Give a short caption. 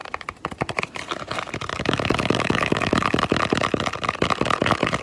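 Rapid fingertip tapping and scratching on objects held close to the microphone, a fast, unbroken patter of small clicks.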